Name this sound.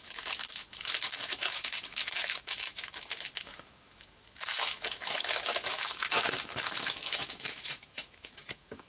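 card pack wrapper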